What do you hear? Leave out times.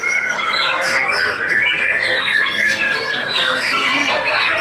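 Several caged white-rumped shamas (murai batu) singing at once in a songbird contest: a continuous dense mix of loud whistles, rapid trills and harsh chattering phrases, with a murmur of human voices beneath.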